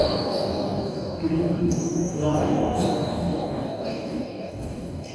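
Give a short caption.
Sneakers squeaking on an indoor badminton court, with sharp racket hits on the shuttlecock, echoing in a large hall.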